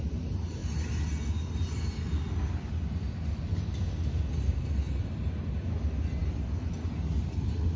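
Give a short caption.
Hopper cars of a Union Pacific rock train rolling past, a steady loud rumble of steel wheels on the rails.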